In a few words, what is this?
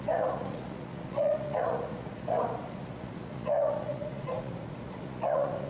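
dog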